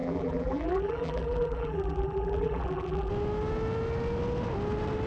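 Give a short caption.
Sport bike's engine heard from on board, holding steady revs.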